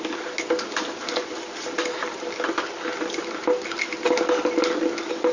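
Irregular small clicks and scrapes of a screwdriver tightening the cord clamp screw inside a hair dryer's plastic handle, with light knocks of the plastic parts being handled.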